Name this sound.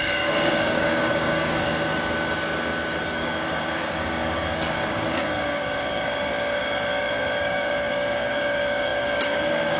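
dehumidifier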